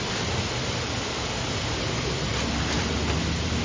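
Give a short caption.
Steady rushing noise.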